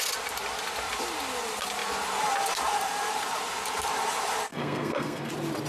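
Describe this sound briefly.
Cordless drill in short bursts, boring pilot holes and driving screws into a hardwood board, its motor pitch rising and falling with each trigger pull.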